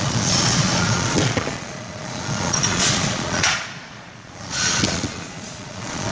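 Background din of a large weight room: a steady low hum with a few sharp knocks, the loudest about halfway through.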